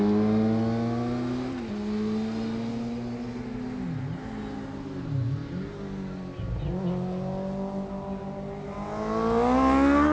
Scarborough District, UK - Motorcycle Road Racing 2016 ... Gold Cup ...
Sidecar practice ... Mere Hairpin ... Oliver's Mount ... Scarborough ... open lavalier mics clipped to baseball cap ...
24 September, ~11:00